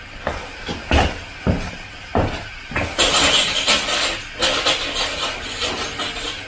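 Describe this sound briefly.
Handling of a camper roof bunk's metal frame and canvas: several sharp knocks.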